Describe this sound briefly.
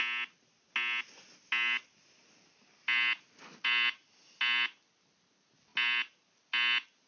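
Wheelock E70 fire alarm speaker strobe sounding its evacuation tone in the temporal-three pattern: three groups of three short, steady beeps, with a pause between groups. It is played back from a video on a screen, heard through the device's small speaker.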